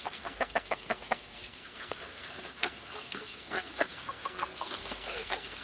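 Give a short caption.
A flock of hens clucking, with many short calls coming in quick runs.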